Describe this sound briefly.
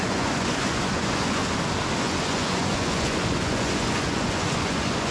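Small surf breaking and foamy shallow water washing in and out over sand, a continuous hiss that swells and eases with the waves.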